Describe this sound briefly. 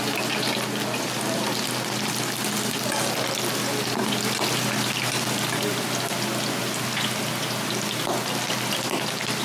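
Battered fritters deep-frying in hot oil in a stainless steel fryer.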